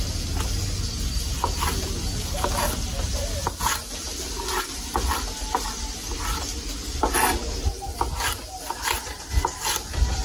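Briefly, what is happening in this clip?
Chef's knife slicing bell peppers on a wooden cutting board.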